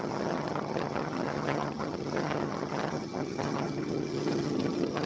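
Wind rushing and buffeting over the microphone of a camera moving along a road at speed, with vehicle running noise underneath.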